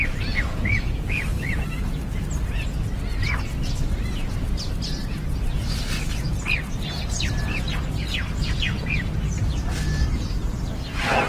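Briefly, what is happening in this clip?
Wild birds calling and chirping.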